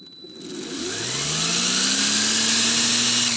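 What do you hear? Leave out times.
Motorized LEGO Technic top launcher, driven by BuWizz motors, whining as it spins the top up.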